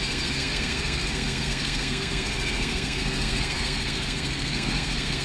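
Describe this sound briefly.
Steady cabin drone of a light helicopter in cruising flight: engine and rotor noise, with a faint high whine running over it.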